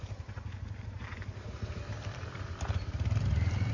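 Motorcycle engines running at low speed, a low, rapid pulse of engine firing; it grows louder about three seconds in as a bike rolls down toward the microphone.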